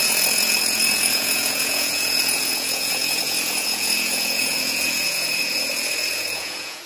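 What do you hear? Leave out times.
Electric drill boring a 4-inch hole through a concrete block foundation wall with a core bit.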